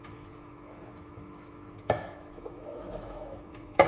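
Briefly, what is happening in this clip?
Kitchen clatter from a stainless steel saucepan of rinsed wheat groats: a silicone spatula knocking against the pot and scraping through the damp grains, and the pot being set on an electric hot plate.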